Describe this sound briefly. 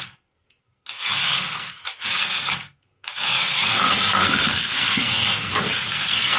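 Small electric motor and plastic gears of a remote-control toy excavator whirring in stop-start bursts.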